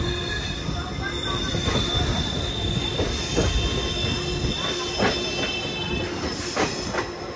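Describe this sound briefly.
Passenger train running along the track, heard from on board: a steady rumble of the wheels with a thin squeal of wheels on rail and a few scattered knocks.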